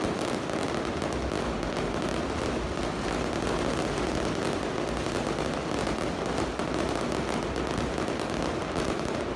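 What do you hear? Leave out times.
A dense fireworks barrage: aerial bursts and crackling bangs going off in rapid, overlapping succession without a pause.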